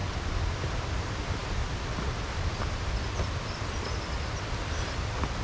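Steady rushing outdoor noise, strongest as a fluttering low rumble, with no single event standing out.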